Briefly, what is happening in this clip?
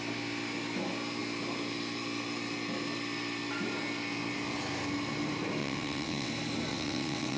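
Self-contained ice machine's refrigeration system running.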